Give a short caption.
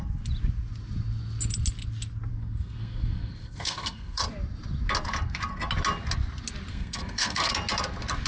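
Evil Energy stainless steel exhaust band clamp and its bolt clinking and scraping against each other and the exhaust pipe as they are fitted by hand.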